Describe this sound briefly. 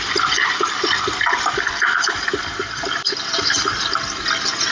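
Decent DE1 espresso machine's steam wand hissing into a jug of milk, the milk spinning in a strong whirlpool with irregular gurgling and sputtering.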